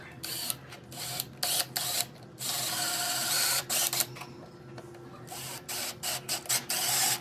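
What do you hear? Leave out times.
Cordless drill with a twist bit boring holes into the edge of a wooden ring, the motor starting and stopping many times.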